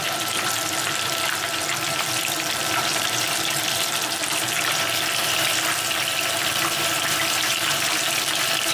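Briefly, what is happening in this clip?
Tempura batter deep-frying in hot oil.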